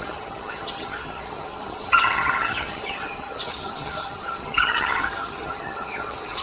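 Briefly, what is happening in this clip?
Steady high-pitched insect chorus.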